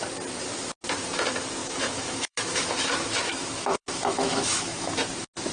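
A hamster scrabbling about in a cardboard box: faint rustles and light scratches over room noise, with a sharper knock about three and a half seconds in.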